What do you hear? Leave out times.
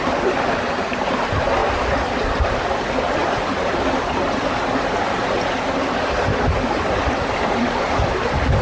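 Steady rush of running water, even and unbroken.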